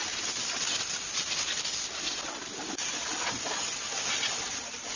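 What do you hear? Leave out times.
Compressed-air blow gun hissing steadily as it blows sawdust out of an old woodworking planer.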